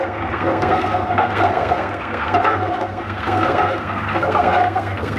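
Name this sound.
concrete mixer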